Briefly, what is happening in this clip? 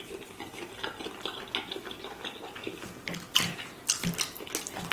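Close-miked chewing of a mouthful of food: soft wet smacking mouth sounds with many small irregular clicks.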